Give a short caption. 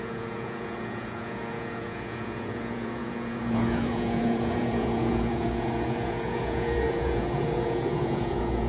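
Avid CNC router surfacing its spoilboard: the spindle turns a 2-inch surfacing cutter at 18,000 rpm while the gantry traverses at 600 inches per minute, with dust collection drawing through the shoe.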